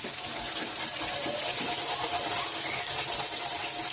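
Hot deep-frying oil sizzling steadily as a colander of battered fried fish is lifted out of the pot and drained over it.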